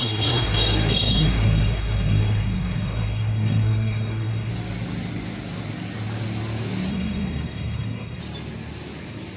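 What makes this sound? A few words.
vehicle engine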